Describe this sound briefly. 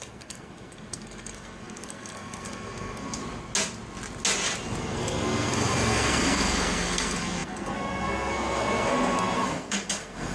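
Street background of passing road traffic: a steady low rumble that swells and fades. Over it come a dozen or so sharp clicks and knocks, and a crinkle of plastic packaging being handled.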